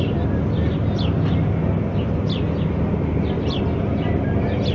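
A steady low rumble, with a bird's short falling chirps repeating about once a second.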